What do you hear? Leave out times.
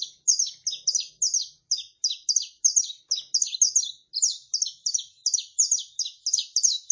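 Saffron finches, a female calling and a male singing.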